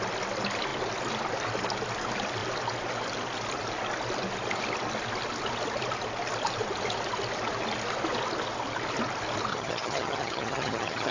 Targoszów, Poland - (878) Mountain brook
Recording of a mountain brook covered mostly with ice. The microphones were dropped onto the ice, close to the water current.
Recorded with DPA 4560 on Tascam DR-100 mk3.